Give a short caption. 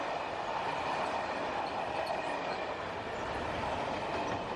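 Electric locomotive hauling a long freight train of covered wagons through a station.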